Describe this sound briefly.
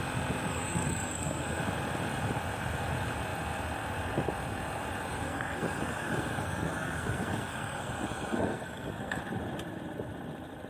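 Motorcycle engine running steadily while riding uphill.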